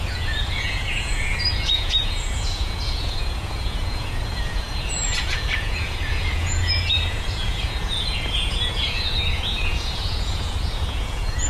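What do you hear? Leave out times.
Small birds chirping and twittering, many short calls overlapping without a break.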